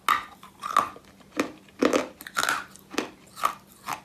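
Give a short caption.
Close-miked biting and chewing of a Russian chalk egg, a pressed egg-shaped lump of edible chalk: crisp, dry crunches.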